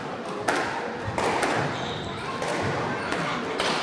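A few sharp, irregularly spaced knocks of a squash ball, over the steady hum of the court.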